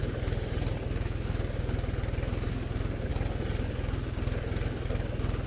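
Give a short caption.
Mahindra 255 DI tractor's two-cylinder diesel engine running steadily under load as it drives a rear-mounted sprayer, which is blowing out a cloud of spray.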